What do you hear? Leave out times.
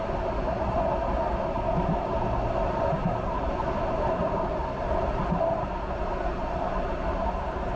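Subway train running steadily along the track, with a constant rumble and hum and a few short clicks now and then.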